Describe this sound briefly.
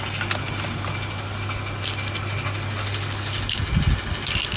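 Small plastic toy pieces being handled.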